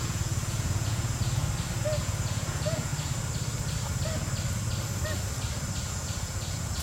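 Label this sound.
insects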